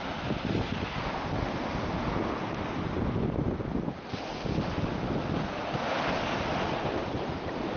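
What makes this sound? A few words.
ocean surf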